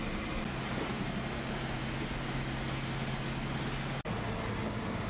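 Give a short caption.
Steady road and engine noise inside a moving car driving through rain, with a low hum under a continuous hiss.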